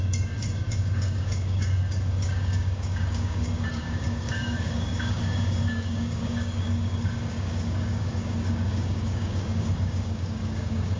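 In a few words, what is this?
freight train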